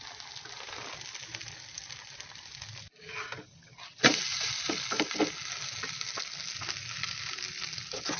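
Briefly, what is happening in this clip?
A spoon clinks and taps repeatedly against a steel bowl as egg is beaten into a thin vegetable batter.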